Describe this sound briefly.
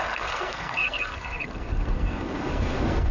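Gentle wash of shallow sea water on a sandy beach.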